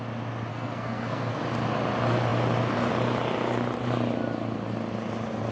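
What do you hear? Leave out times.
Scania R-series V8 diesel trucks driving past: a deep, steady engine note swells as the truck approaches, peaks and fades away.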